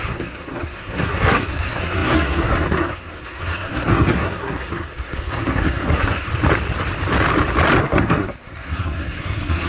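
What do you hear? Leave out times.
Strong gusting wind buffeting the microphone in a severe windstorm.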